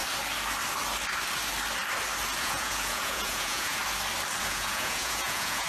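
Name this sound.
floodwater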